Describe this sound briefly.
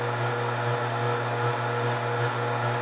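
Scotle IR360 BGA rework station running a reflow profile in its preheat stage: the hot-air blower and cooling fans give a steady whir over a low hum.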